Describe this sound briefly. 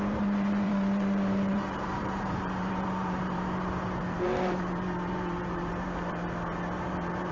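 Ferrari 430 Scuderia's 4.3-litre naturally aspirated V8, heard from inside the cabin, running loud and steady at a near-constant engine speed.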